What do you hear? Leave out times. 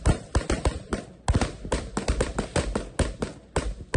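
Rifle fire from several soldiers' rifles at close range.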